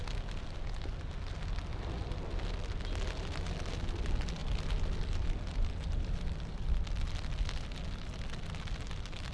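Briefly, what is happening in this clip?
Rain-soaked city street: a steady low rumble and hiss of wet traffic.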